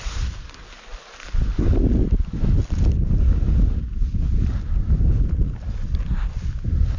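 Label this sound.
wind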